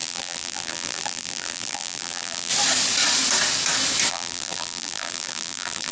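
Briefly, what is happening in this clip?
Land-snail meat stir-frying in a nonstick frying pan: a steady sizzle, with frequent sharp clicks of chopsticks knocking against the pan as the snails are stirred.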